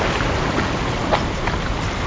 長濱漁港, Changbin Township - In the fishing pier
In the fishing pier, Very large storm day
Zoom H2n MS +XY
Taitung County, Changbin Township, 9 October, 09:18